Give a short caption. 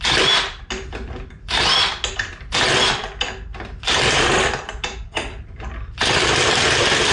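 Small two-stroke leaf blower engine, running on nitromethane RC car fuel, pull-started again and again with its recoil cord.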